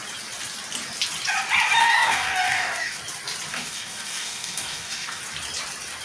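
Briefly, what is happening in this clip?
Steady moderate rain falling on foliage and roofs.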